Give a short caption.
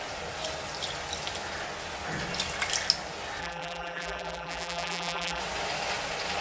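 Water poured into a stainless-steel mixer-grinder jar onto coarsely ground spices.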